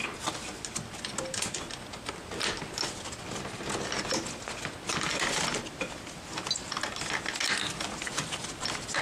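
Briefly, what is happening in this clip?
Irregular clicks and metallic clinks of wrenches and engine parts being handled during top-end disassembly of a Harley-Davidson Twin Cam, with plastic wiring connectors being worked loose.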